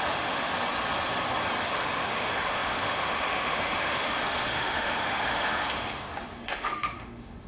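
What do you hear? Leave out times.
Porter-Cable electric heat gun blowing steadily as it shrinks heat-shrink tubing on a wire.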